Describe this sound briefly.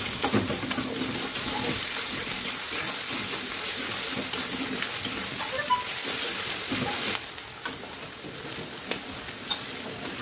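Food sizzling in a hot wok while a metal spatula stirs and scrapes, knocking sharply against the pan now and then.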